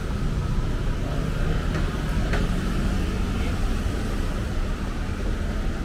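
City street noise: a steady low rumble of road traffic, with one sharp click about two seconds in.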